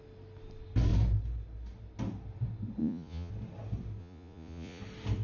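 Glass refrigerator shelf being handled and fitted inside the fridge: one loud knock about half a second in, then several lighter knocks and rattles.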